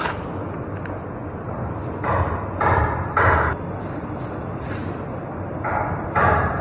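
Fingers sprinkling and brushing potting mix over a plastic seedling tray to cover sown seeds. It comes as several short rustling scrapes, bunched near the middle and again near the end.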